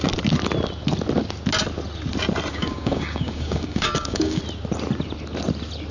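Footsteps crunching on a crushed-stone gravel road at a walking pace, with a sharper crunch about every two seconds.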